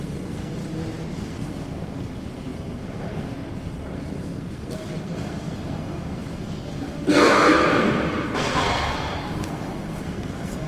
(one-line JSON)
{"title": "Messe Berlin, Halle7", "date": "2010-06-11 17:00:00", "description": "Berlin Messe, hall 7, hallway, steps, elevators, ambience", "latitude": "52.50", "longitude": "13.27", "altitude": "58", "timezone": "Europe/Berlin"}